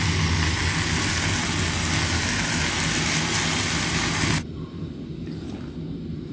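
Peas, onions, chillies and masala frying in hot oil in a small pot, a steady sizzle that cuts off abruptly about two-thirds of the way through.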